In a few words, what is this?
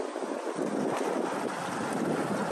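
sea waves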